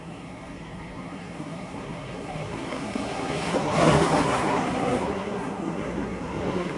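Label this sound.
truck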